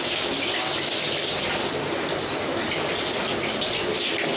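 Water running steadily out of a toilet cistern's supply pipe with the angle valve open, splashing onto the tiled floor. The supply line flows freely, showing that the blockage lies in the cistern's inlet valve.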